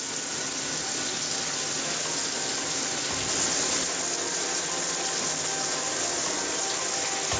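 Steady rush of running or aerated water in a bathtub holding live crayfish.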